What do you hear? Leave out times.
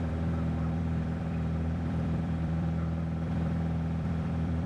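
Light propeller airplane's piston engine and propeller running at steady climb power just after takeoff, heard from inside the cabin as a loud, even drone with a strong low hum.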